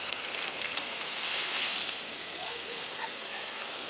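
Steady outdoor hiss of wind and snow noise on the microphone, with one short click about a third of a second in and faint distant voices.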